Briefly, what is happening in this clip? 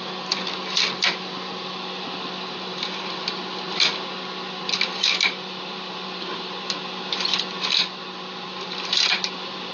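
Argus 300 35 mm slide projector running with a steady hum, while its slide changer is worked.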